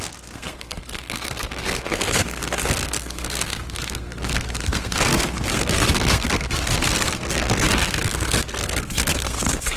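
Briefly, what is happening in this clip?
White mailing envelope crinkling and crackling as it is pulled open by hand.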